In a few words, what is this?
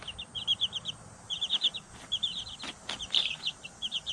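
chick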